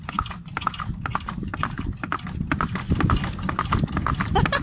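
Hooves of a miniature horse pulling a cart clip-clopping on asphalt in a brisk, regular rhythm, about four or five hoofbeats a second.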